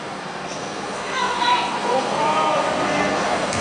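Indistinct voices calling out across a large, echoing gymnasium, over steady background noise from the hall.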